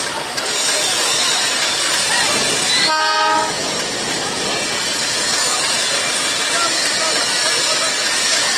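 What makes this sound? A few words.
train horn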